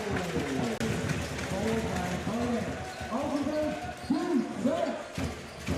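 Basketball arena sound during play: voices in the hall calling out in rising and falling shouts, loudest in the second half, with basketball bounces on the hardwood court.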